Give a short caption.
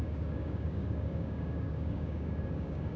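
Jet airliner's turbofan engines and airflow heard inside the cabin during the climb after takeoff: a steady, loud, deep rumble with a faint high steady tone above it.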